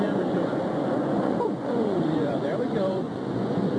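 Steady drone of NASCAR Winston Cup V8 stock-car engines running laps at speed, with a TV commentator's voice over it.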